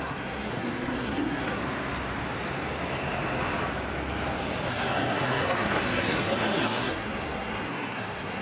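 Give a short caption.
Street traffic noise.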